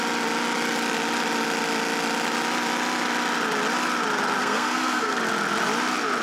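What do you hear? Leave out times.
Homemade V-4 model engine running.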